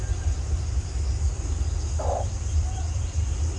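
Steady high insect drone over a low rumble, with one short faint call or cluck about two seconds in.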